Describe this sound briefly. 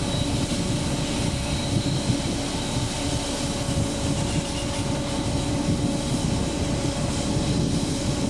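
An EMD GF6C electric locomotive running, heard from its cab.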